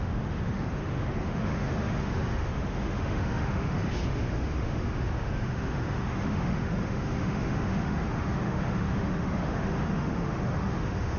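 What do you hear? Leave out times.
Loud, steady rush of wind buffeting a body-mounted camera's microphone during wingsuit flight. The noise is even and unbroken, heaviest in the low end.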